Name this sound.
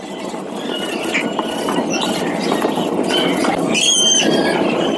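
hammer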